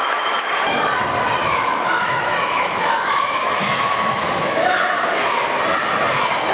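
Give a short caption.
Basketball being dribbled on a hardwood court in a gym, under steady chatter and calls from a packed crowd of spectators.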